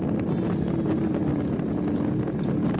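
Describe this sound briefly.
Suzuki Intruder VL800's V-twin engine running at highway speed under heavy wind noise on the microphone.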